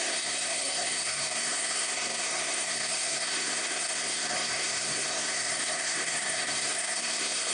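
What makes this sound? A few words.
electric motor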